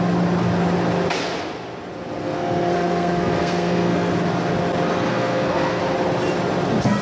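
Forging press machinery running in a forge shop: a loud, continuous hum and hiss with steady droning tones, and a brief noisy swell about a second in.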